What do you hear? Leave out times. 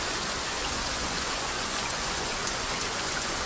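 Steady rain falling in an Amazon Basin downpour, an even hiss of drops.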